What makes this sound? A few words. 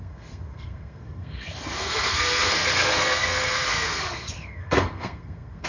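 heat tool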